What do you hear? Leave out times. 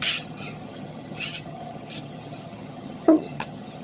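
Timing chain and plastic chain guide being handled and fitted on a Toyota 2TR engine: a few light, separate clinks and rattles of the chain.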